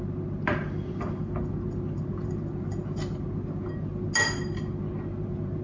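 A metal utensil clicking and tapping against a small ceramic bowl while colouring is stirred into icing, with one sharp ringing clink about four and a half seconds in. A faint steady hum runs underneath.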